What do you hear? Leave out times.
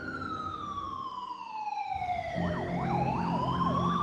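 Emergency vehicle siren.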